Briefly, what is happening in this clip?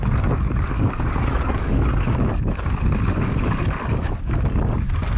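Wind rushing over the microphone of a camera on a mountain bike riding fast downhill, with the tyres rolling over dirt and loose rocks and many short knocks and clatters from the bike over the rough ground.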